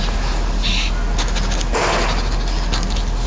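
Pen writing on paper, faint and scratchy, as a request form is filled in by hand; a slightly louder scrape about one and a half seconds in.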